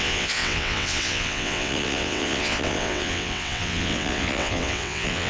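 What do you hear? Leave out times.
Antweight combat robots fighting.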